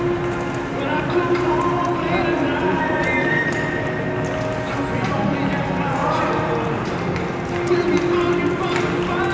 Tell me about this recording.
Olympus LS11/ Soundman OKMII binaural mics